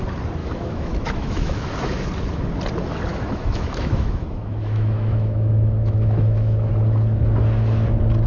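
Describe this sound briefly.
Wind buffeting the microphone and choppy waves slapping around a small outrigger boat, with scattered splashes.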